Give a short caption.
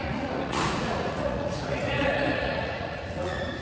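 Badminton rally in a large echoing hall: sharp smacks of rackets striking the shuttlecock at irregular intervals.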